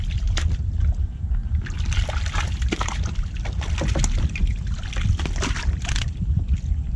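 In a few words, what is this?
water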